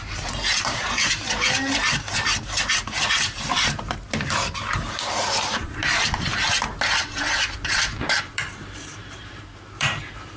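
Metal spoon stirring and scraping a thick, stiffening homemade kaşar cheese mixture around a stainless steel pot: a fast, irregular run of rasping scrapes and clicks against the pot's sides and bottom. It eases off about eight and a half seconds in, with one sharp clink shortly after.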